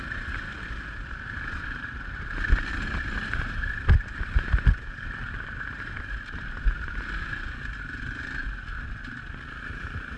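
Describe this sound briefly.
KTM dirt bike engine running steadily under way, with the low rumble of the ride and a few sharp thumps from the bike over bumps.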